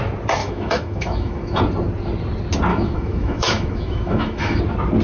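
Wood fire crackling in a metal bucket burner: a handful of sharp, irregular pops and cracks over a low background, the loudest a little after halfway.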